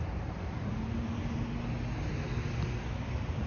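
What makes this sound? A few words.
traffic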